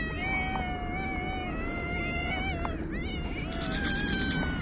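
Hungry stray cat meowing: two long drawn-out meows, the first lasting nearly three seconds, the second higher-pitched. Snow crunches under footsteps near the end.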